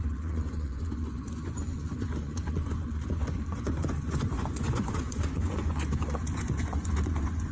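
A horse's hooves striking the dirt of a sand arena as the ridden mare lopes, an uneven run of hoofbeats that grows clearer about a second in. A steady low hum runs underneath.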